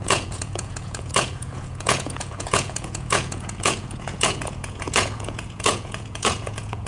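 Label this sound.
paintball marker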